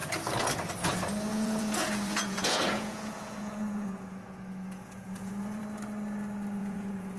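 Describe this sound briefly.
Autocar ACX rear-loader garbage truck with a McNeilus body.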